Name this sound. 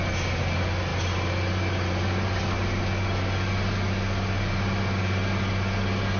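tractor engine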